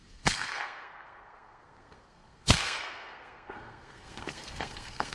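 Two gunshots at a squirrel, about two seconds apart, each echoing away through the woods for about a second. Then scattered rustling footsteps in fallen leaves.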